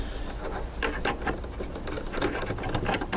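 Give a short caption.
Small brass hose adapters clicking and scraping against each other and a metal outdoor tap as one is fitted and screwed onto the tap's spout.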